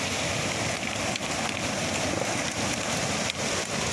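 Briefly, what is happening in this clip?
Steady rush of flowing water with a few light knocks scattered through it.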